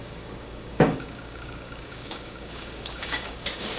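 A wall-mounted TV on a single-arm swivel bracket being pushed back toward the wall: one sharp knock about a second in, then a few faint ticks, as the arm folds in until its knuckle sits right up against the wall.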